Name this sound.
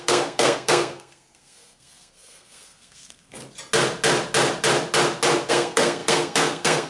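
body hammer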